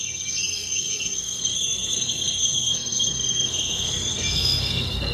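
GO Transit commuter train, MP40PH-hauled, its wheels squealing in several high, steady, slightly wavering tones as it moves along the platform. A low rumble builds over the last second or two, and the squeal cuts off abruptly near the end.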